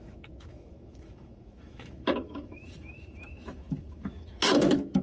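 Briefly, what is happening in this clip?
Sharp metal clicks and clunks from gas hood struts being handled and their socket ends pushed onto ball-stud mounts. There are a few separate knocks.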